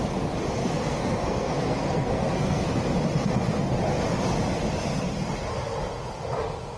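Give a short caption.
Express electric train passing through a station at speed.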